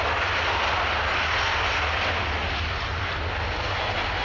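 An Airbus A350 XWB's Rolls-Royce Trent XWB turbofans at takeoff thrust during the takeoff run. A loud, steady jet-engine noise over a deep rumble.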